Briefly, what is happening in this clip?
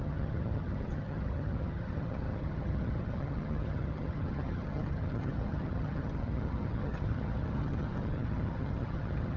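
Steady road and engine noise heard from inside a car's cabin as it cruises along a motorway.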